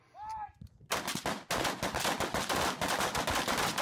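Gunfire from a line of shooters firing rifles together, starting about a second in: many rapid, overlapping shots with no pause.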